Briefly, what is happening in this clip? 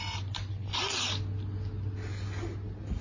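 Power drill with a half-inch bit boring diagonally into a block of wood, running in several short bursts.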